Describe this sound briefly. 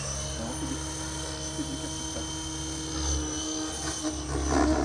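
Radio-controlled model helicopter flying, with a steady whine from its motor and rotor blades.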